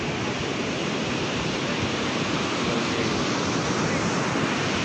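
Surf breaking on the shore: a steady, loud rush of waves with no distinct separate strikes.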